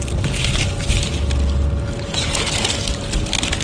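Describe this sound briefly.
Dry dead vines being pulled and snapped apart by hand, crackling and rustling as they drag over asphalt shingles.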